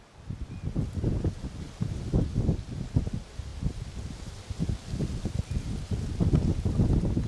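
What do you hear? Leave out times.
Loud, irregular rustling and rumbling noise that comes in surges, with quieter stretches in between.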